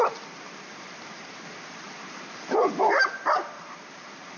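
A dog barking: one bark a moment in, then a quick run of three or four barks about three seconds in.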